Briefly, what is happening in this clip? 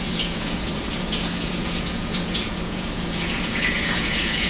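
Breaded green tomato slices frying in hot grease in a skillet: a steady sizzle with scattered small crackles. A sizzle that lessens is the sign the slices are done.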